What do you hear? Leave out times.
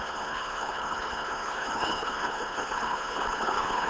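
Hair dryer running steadily: an even rushing of fan and air that does not change.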